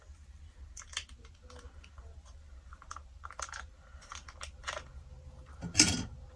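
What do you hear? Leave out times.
Small scattered clicks and crinkles of handling and eating from MRE food pouches.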